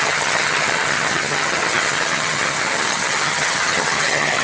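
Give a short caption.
Small forest waterfall pouring over a mossy rock face into a creek.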